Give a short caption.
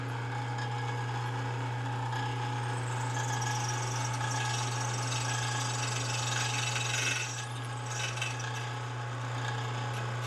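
Delta drill press running steadily, its cobalt bit drilling a 3/16-inch hole through a hardened stainless steel orthotic knee-joint casting. A few sharp clicks come through the motor noise.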